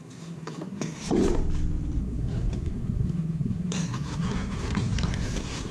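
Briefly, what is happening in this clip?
Cardboard and foam packaging being handled and opened: irregular rustling and handling noise.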